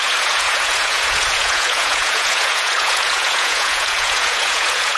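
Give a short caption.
Small woodland stream cascade pouring over rocks into a pool: a steady rush and splash of falling water.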